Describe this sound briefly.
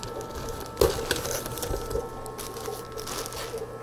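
Plastic bag crinkling and cardboard box rustling as a small bagged plant is lifted out of its shipping box.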